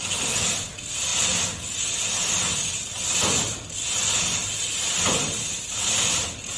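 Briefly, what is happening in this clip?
Manual chain hoists hauled by hand to lift an escalator truss.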